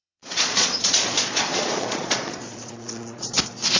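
Rustling and clicking handling noise on the recording phone's microphone, loud at first and easing off, as the recording begins. A faint steady low hum joins about halfway through.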